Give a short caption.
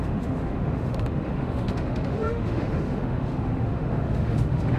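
Steady rumble and rush of a passenger train running at speed, heard from inside the carriage, with a strong low hum.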